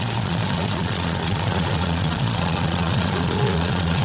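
A Lada Zhiguli's engine idling steadily, a low rumble with a fast, even ticking clatter over it.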